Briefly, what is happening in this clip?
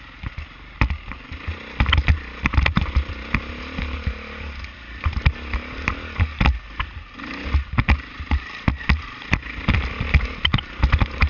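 Dirt bike engine running at low revs as it descends a rocky trail, its pitch rising and falling now and then, with wind buffeting a helmet-mounted microphone and frequent knocks and rattles as the bike jolts over rocks.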